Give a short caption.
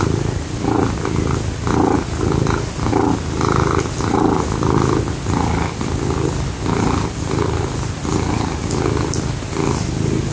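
Domestic cat purring.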